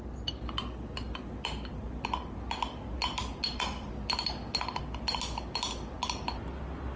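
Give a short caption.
Wooden spreader scraping and tapping inside a small glass jar, scooping out the last of the strawberry jam.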